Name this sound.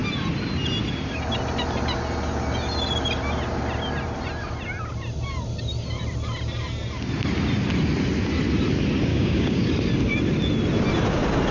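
ocean surf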